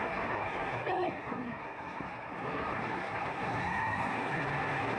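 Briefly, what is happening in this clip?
Heavy diesel engines of a Cat 988F wheel loader and a Cat 775E haul truck running loud and steady, with a constant high whine over the engine sound.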